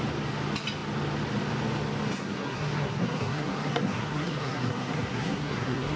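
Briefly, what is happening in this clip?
Steady mechanical drone with a low hum from a kitchen stove and ventilation, running under a large aluminium stockpot of boiling water, with a few faint clinks.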